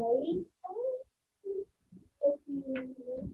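A quieter voice speaking in short, broken phrases over a video call's audio, much softer than the main speaker.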